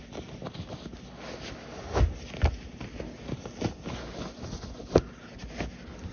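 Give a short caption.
Footsteps of leather cowboy boots shifting and stepping on a rug and hard plank floor: soft scuffs with irregular heel knocks, a few louder ones.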